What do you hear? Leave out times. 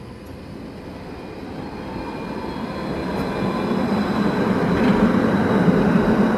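Electric trams rolling on street track, with wheels rumbling on the rails and a thin steady high whine; the sound swells loud as a tram passes close.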